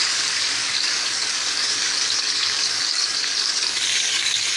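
Tied leg of lamb searing in hot vegetable oil in a cast-iron frying pan, being browned to a light golden crust: a steady, even sizzle of frying.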